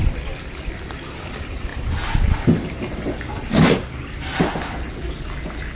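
Wet, soap-covered carpet being scrubbed and handled on wet concrete: irregular wet brushing and splashing sounds, with a sharp wet slap about four seconds in.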